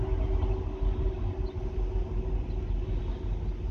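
Class 60 diesel locomotive running light, its engine giving a steady low rumble with a steady hum as it moves away down the line.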